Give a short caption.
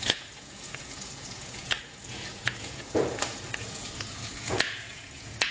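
Kitchen knife slicing garlic cloves on a wooden chopping board.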